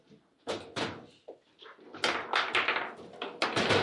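Table football in play: a string of sharp knocks as the ball is struck by the figures and bangs against the table, with the rods clacking. The knocks come thicker from about halfway through.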